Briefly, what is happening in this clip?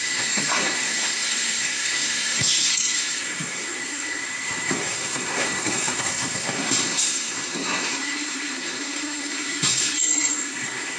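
Stand-up spout pouch filling and sealing machine running.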